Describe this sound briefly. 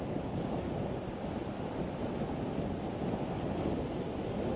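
Steady road and wind noise from a car driving along.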